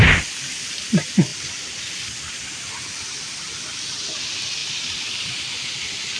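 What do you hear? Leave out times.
Steady hiss of flowing river water.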